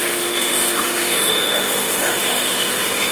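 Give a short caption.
Aquarium pump running with a steady hum over a constant wash of bubbling, splashing water, with faint little ticks of bubbles breaking.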